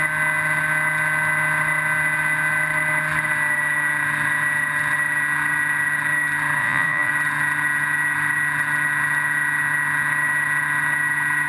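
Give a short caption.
Electric brushless motor and propeller of a Skywalker V3 FPV wing in flight, heard from the onboard camera: a loud, steady whine over a hiss of noise.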